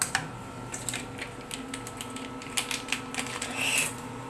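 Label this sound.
spoon on pot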